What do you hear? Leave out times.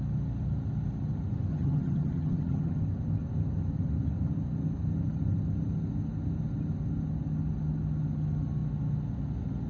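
Road and engine noise of a moving car, heard from inside it.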